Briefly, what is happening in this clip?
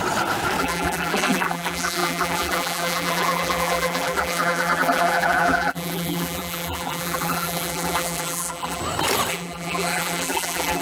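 Electric motor and gear drive of a scale RC crawler, a 1966 Chevy C10 body on an SCX10 II clone chassis, whining unevenly as it crawls over rocks.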